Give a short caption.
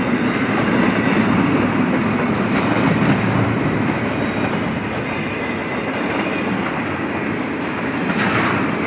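A BNSF freight train of mostly empty intermodal well cars rolling past steadily, steel wheels running on the rails.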